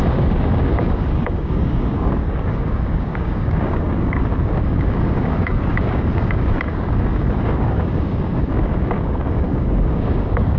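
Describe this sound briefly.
Wind buffeting the microphone: a steady low rumble with a few faint ticks scattered through it.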